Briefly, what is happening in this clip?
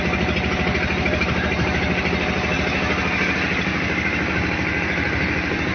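The engine of a wooden fishing boat running steadily as the boat motors along.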